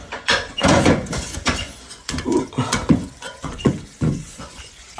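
Irregular knocks and clatters of someone climbing a metal loft ladder, feet and hands striking the rungs.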